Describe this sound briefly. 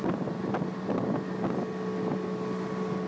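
Evinrude 115 HO G2 three-cylinder two-stroke outboard running low in gear.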